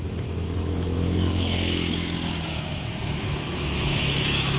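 Motor vehicles passing on the street: one engine goes by in the first half, its pitch falling slightly as it passes, and another engine grows louder near the end.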